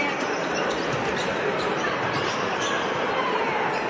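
A basketball being dribbled on a hardwood court, a run of sharp bounces roughly every half second, over the steady noise of an arena crowd.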